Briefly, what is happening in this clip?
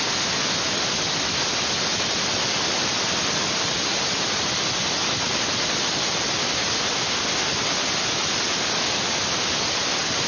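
Top Fuel dragster's supercharged nitromethane-burning Hemi V8 running during its pit warm-up at a steady pace, with no revving, heard as a loud, even rush of noise.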